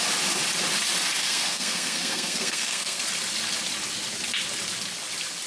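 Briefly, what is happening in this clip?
A large tipping bucket on a water-park slide tower dumping its load: a rush of water crashing onto the tower's canopy and splashing down.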